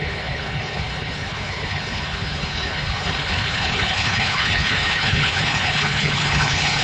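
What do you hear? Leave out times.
A large aircraft's engines running loudly, with several steady whining tones over a dense rush.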